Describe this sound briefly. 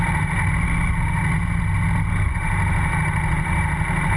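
KTM 990 SMR's V-twin engine and exhaust running steadily as the bike is ridden, picked up from right beside the muffler.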